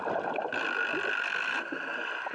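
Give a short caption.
Muffled underwater rushing picked up by a camera below the surface.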